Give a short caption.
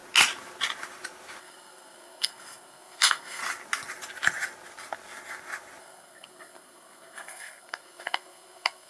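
Small plastic tackle box handled, its clear compartment lids snapping open and shut: several sharp plastic clicks with quieter rubbing and tapping between them.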